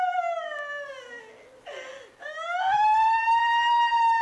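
A woman wailing in long, high-pitched cries. The first cry slides down and fades about one and a half seconds in. After a gasping breath, a second cry rises and holds steady.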